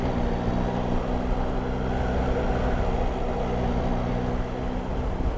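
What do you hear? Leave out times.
Yamaha Tracer 9 GT's three-cylinder engine running at a steady cruise, with heavy wind rumble on the microphone.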